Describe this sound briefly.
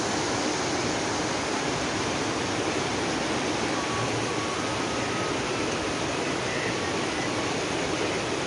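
Fast-flowing mountain river rushing over boulders and rocks: a steady, unbroken water noise.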